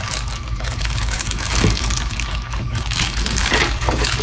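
Clear plastic snack wrapper being handled and crinkling faintly, with a couple of sharper crackles about two and three seconds in.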